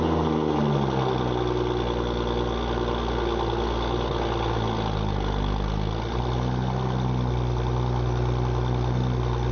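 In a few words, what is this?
car exhaust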